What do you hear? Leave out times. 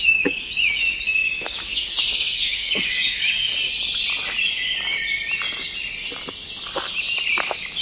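Forest birds singing in a busy chorus, with footsteps crunching steadily along the trail.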